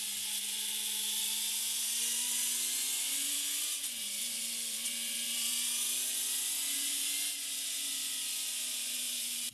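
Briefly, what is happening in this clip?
Kawasaki Versys 1000's inline-four engine through its stock exhaust, accelerating hard up through the gears. The pitch climbs and drops sharply at each of about five upshifts, the sound getting louder as speed builds.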